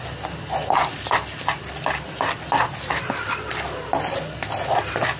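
Metal spoon clicking and scraping against a small steel bowl as a thick gram-flour (besan) paste is stirred, giving a run of irregular sharp clicks from about half a second in.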